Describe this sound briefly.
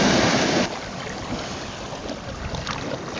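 Small waves washing on the shore, with wind buffeting the microphone.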